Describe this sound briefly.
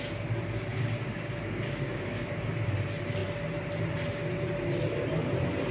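Small kitchen knives peeling and trimming onions, scattered light clicks, over a steady room hum with a faint steady tone.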